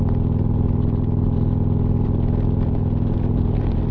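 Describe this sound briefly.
Harley-Davidson Street Glide's V-twin engine running steadily at highway cruising speed.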